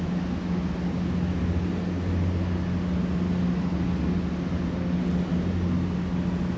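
Steady low electrical hum with an even hiss over it, unchanging throughout.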